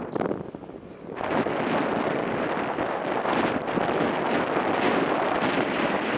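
Wind rushing over a motorcycle-mounted microphone as the bike rides along a road. It eases briefly about half a second in, then holds steady.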